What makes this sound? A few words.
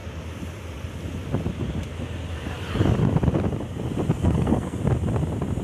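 wind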